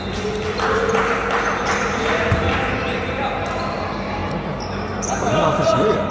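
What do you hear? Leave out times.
Basketball game in a large gymnasium: a ball bouncing on the hardwood court amid players' and spectators' voices, all echoing in the hall.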